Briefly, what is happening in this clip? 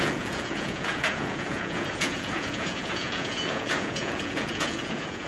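Heavy crushing machine running: a loud, steady rumble packed with crunching, rattling clicks.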